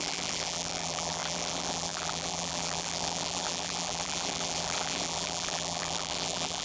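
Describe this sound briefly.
Outboard motor running at a steady speed as an inflatable boat moves over calm water, with the rush of water along the hull and wind on the microphone.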